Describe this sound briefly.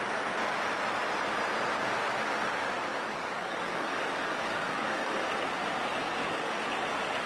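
HO scale model trains rolling along the layout's track: a steady whirring rattle of small wheels on the rails, mixed with constant background noise.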